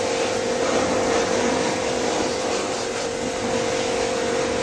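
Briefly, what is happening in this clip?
Portable electric pressure washer running steadily, its motor and pump giving a steady hum, with the hiss of the water jet spraying an air-conditioner outdoor unit.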